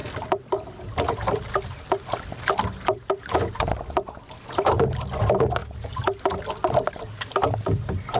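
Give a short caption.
Wind buffeting the microphone and water slapping against a small outrigger boat on choppy sea.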